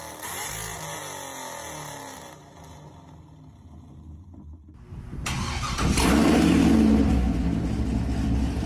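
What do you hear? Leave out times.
Chevrolet Corvette C6 V8 exhaust heard from behind the car.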